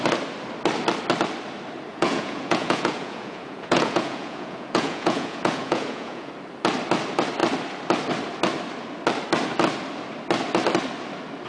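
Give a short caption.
Aerial fireworks display.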